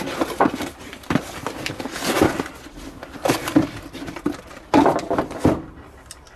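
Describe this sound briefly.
Cardboard packaging being handled and opened by hand.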